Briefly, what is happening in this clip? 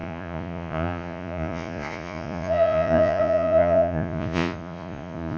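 Vintage two-car tram rolling round a curve on street track.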